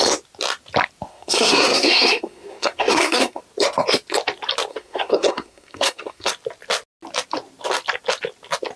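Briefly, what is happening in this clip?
A person chewing and crunching a mouthful of aged kimchi with rice-cake dumpling soup. Many short, irregular crunches.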